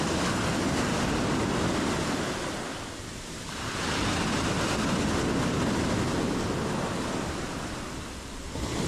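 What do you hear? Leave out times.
Sea waves breaking on the shore and washing back.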